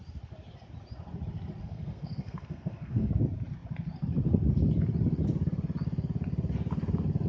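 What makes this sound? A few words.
motorcycle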